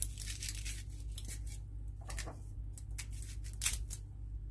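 Dry onion skin crackling and gloved hands rustling as a small red onion is pushed onto a wooden skewer: a run of short, sharp crackles.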